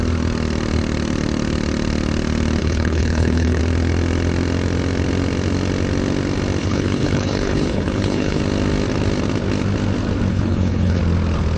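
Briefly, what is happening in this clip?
Racing go-kart engine heard from onboard, running hard through a lap.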